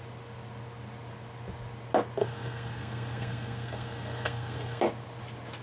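Wooden chess pieces set down on a chessboard: two sharp clacks about three seconds apart, the first followed by a lighter tap.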